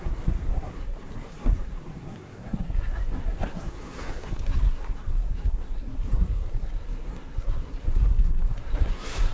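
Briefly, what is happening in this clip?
Strong wind buffeting the microphone on open sea, with waves slapping the hull.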